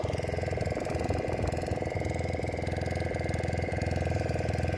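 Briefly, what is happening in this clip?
Fishing boat's engine running steadily, a low, even hum that holds unchanged throughout.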